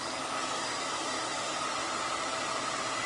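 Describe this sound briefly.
Handheld hot-air dryer running steadily, blowing over wet acrylic paint to dry it: an even rushing whir with a faint steady hum in it.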